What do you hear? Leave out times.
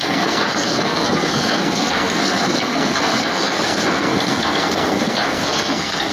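Bulldozer working: its diesel engine running under a dense clatter of the steel tracks, with a thin high whine that wavers in pitch.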